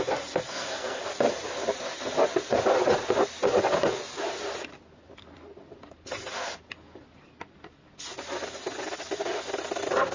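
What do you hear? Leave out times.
A hand sprayer hissing as it sprays onto a perforated bicycle disc brake rotor held over a tub, with liquid pattering and dripping into the tub.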